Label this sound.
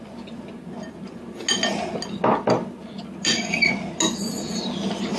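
cutlery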